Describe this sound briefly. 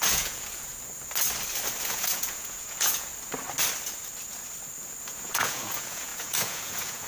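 A steady high insect drone.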